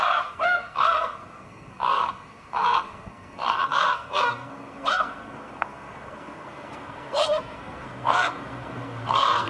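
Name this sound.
raven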